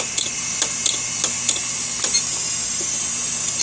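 A failing 7200 RPM IBM Deskstar hard drive heard electromagnetically through a telephone-listener pickup coil and amplifier: a steady electrical hum from the spindle motor under irregular sharp clicks as the voice coil moves the heads back to the stops and tries again. The drive cannot load its microcode from the platters and never comes ready.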